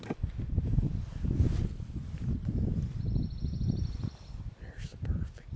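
Wind buffeting the camera microphone, a dense low rumble, with handling clicks and knocks and a brief ticking whir around the middle.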